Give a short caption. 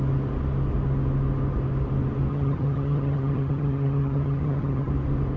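Car driving at highway speed: steady tyre and road noise with a constant engine hum.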